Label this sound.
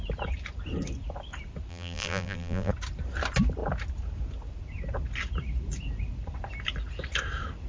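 drinking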